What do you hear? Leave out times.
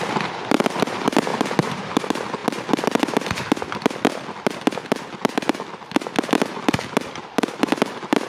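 Fireworks display.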